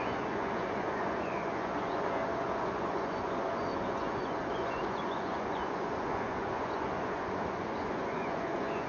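Steady hum of honeybees swarming over an open hive and the brood frame lifted from it, with faint bird chirps in the background about three and a half to four and a half seconds in.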